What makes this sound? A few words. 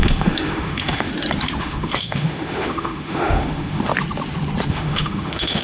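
carabiner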